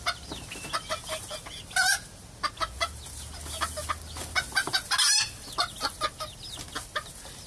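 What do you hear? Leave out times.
Domestic chickens clucking: a steady run of short overlapping clucks from several birds, with a few louder, drawn-out calls.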